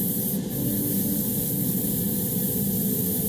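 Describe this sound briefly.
Airbrush spraying satin varnish in a steady hiss of air.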